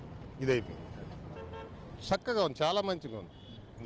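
A man talking close to the microphone over roadside traffic noise, with a short vehicle horn toot in a pause in the middle.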